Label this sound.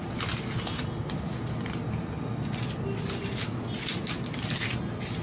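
paper liner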